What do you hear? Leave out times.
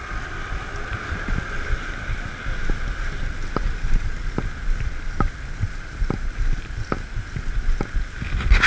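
Mountain bike rolling over rough asphalt: a steady low rumble of tyres and wind with scattered small knocks and rattles from bumps in the path.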